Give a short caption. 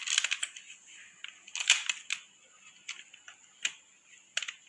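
Hands handling a gold-plated metal necklace and its small parts close to the microphone.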